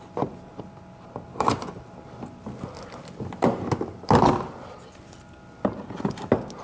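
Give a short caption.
Plastic push-pin retainers being pried and popped out of a minivan's lower plastic bumper cover: scattered clicks and knocks.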